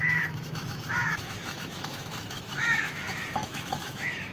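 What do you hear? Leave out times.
A crow cawing over and over, several short harsh calls spaced irregularly, with faint knocks of a wooden pestle pounding coriander seeds in a clay mortar.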